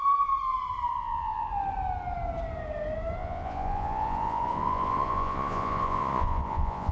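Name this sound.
siren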